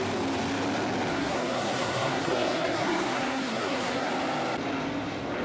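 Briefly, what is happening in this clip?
Engines of a field of dirt-track race cars running at racing speed, several at once, swelling and fading as cars pass.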